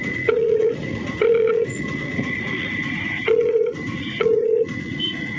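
Telephone ringing tone heard down the line while a call is placed: pairs of short low beeps about a second apart, the pairs repeating every three seconds or so, with a thin higher steady tone in between.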